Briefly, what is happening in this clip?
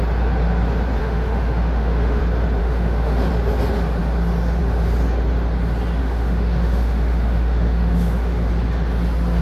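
TTC Line 1 subway train running between stations, heard from inside the car: a steady, loud rumble of wheels and running gear, with a low hum that comes and goes.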